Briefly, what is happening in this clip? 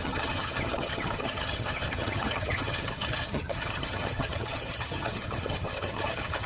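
Garlic being chopped in a hand-operated chopper: irregular clicks and knocks over a steady background hiss.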